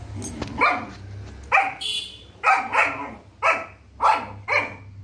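Long-coat German Shepherd puppy barking: a string of about seven short barks, one or two a second.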